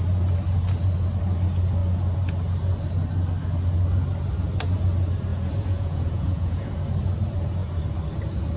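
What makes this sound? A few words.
insects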